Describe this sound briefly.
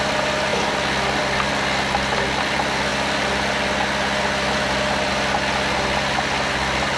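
Diesel engine of heavy earthmoving machinery running steadily at an even pitch.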